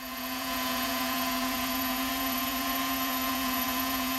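Electric motors and propellers of an E-flite V-22 Osprey RC model running at a steady speed, a humming whine that rises to full level over the first second and then holds steady.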